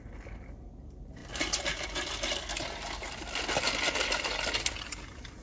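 Dense, rapid crackling rattle that starts about a second in and lasts about four seconds, from a plastic drink cup and cardboard food boxes being handled, with a couple of low thumps near the end.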